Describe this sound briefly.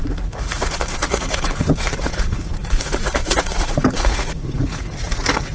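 Bubble wrap being handled and cut open with a knife: faint plastic crinkling with a few sharper crackles.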